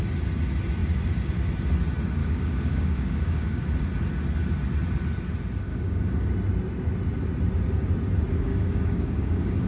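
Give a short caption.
Cabin noise of a Boeing 737-700 taxiing, heard from a window seat beside the wing: its CFM56-7B turbofan engines running at taxi power, a steady low rumble with a faint steady whine above it.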